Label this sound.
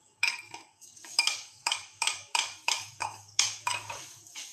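frying pan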